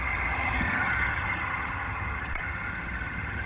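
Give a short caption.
Road traffic passing through a city intersection, cars swelling and fading as they drive by.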